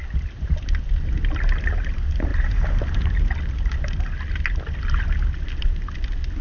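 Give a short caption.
Muffled sound from underwater: a steady low rumble of water moving around the camera, with scattered sharp clicks and crackles.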